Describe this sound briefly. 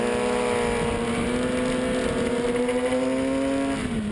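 Suzuki GSX-R sportbike's inline-four engine at high revs on a race track, over steady wind rush.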